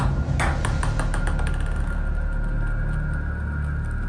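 A ball bouncing on a floor with a ringing clank at each bounce. The bounces come quicker and fainter until it comes to rest about two seconds in, over a loud low droning rumble.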